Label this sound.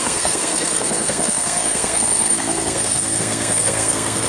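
helicopter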